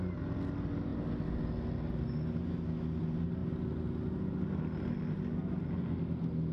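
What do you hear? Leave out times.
Twin-turbo V8 engines of McLaren supercars, one after another, running at a steady low pitch and blipped in short revs that rise and fall.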